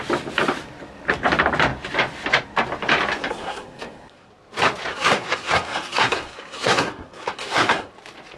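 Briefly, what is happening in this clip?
Water poured from a plastic bottle into a paper cup, trickling and dripping, close-miked.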